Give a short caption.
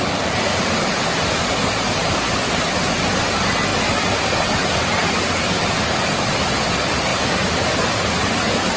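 Waterfall cascading down rock slabs.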